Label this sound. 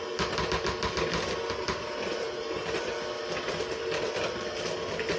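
hand mixer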